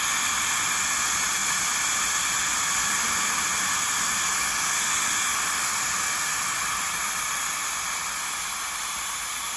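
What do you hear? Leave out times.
Tefal pressure cooker venting steam through its lid valve to release pressure.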